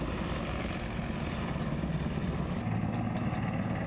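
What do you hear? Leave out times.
Aircraft engine noise.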